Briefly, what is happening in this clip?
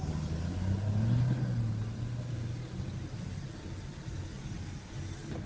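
A 2015 Buick Verano's engine running at idle, heard from inside the cabin.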